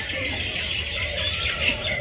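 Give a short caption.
Many birds chirping and squawking at once, dense overlapping high calls with a few sharper, louder squawks standing out.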